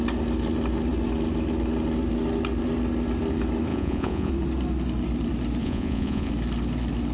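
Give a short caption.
Lancia Stratos rally car's mid-mounted Ferrari Dino V6 idling, heard close to its exhaust pipes. The note is steady.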